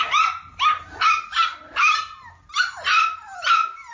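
Puppy barking: a run of about eight sharp, high-pitched barks, roughly two a second.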